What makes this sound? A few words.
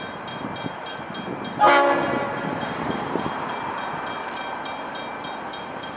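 train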